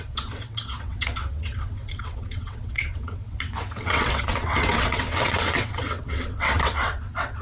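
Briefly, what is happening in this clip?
Close-up crunching and chewing of Paqui Haunted Ghost Pepper tortilla chips, a run of short crisp crunches.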